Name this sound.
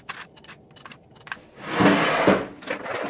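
abacus beads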